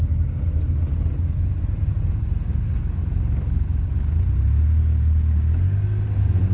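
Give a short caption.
Side-by-side UTV's engine running as it drives, heard from inside the open cab, its pitch rising as it speeds up and falling back as it slows, several times over.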